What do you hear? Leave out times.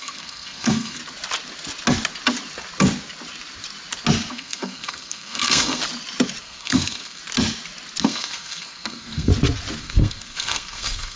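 A hand blade chopping into wood, in single sharp strikes.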